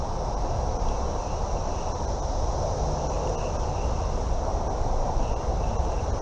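Steady rush of river current with a continuous high insect trill over it, and a few faint chirps.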